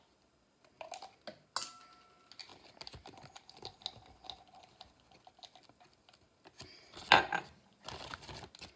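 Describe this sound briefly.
Irregular clicks, taps and rustles of seasoning being measured: a measuring spoon clinking and scraping against a glass spice jar, and a zip-top plastic bag crinkling, with a few louder knocks.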